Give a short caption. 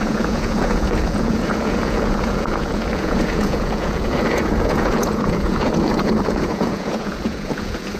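Mountain bike tyres rolling over a rough, gravelly trail, with a steady crunching rush full of small knocks and rattles from the bike.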